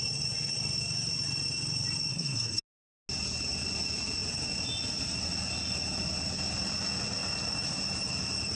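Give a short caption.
Cicada chorus.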